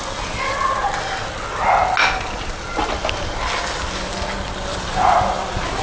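Wooden spatula stirring and scraping through watery pea-and-paneer gravy in a nonstick frying pan, soft wet strokes with one sharp knock of the spatula against the pan about one and a half seconds in.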